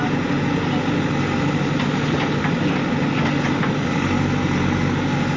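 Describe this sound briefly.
JCB 3DX backhoe loader's diesel engine running steadily while the backhoe works a bucket of soil over a dump truck.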